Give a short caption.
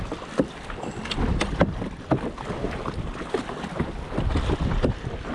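Kayak paddles dipping and splashing through the water, swelling with each stroke, with scattered light knocks. Wind buffets the microphone.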